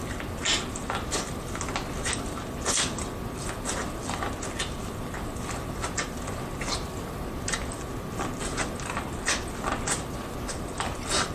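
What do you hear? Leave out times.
Biting and chewing corn kernels off a boiled corn on the cob: a string of sharp, irregular crunching clicks as the kernels pop off the cob.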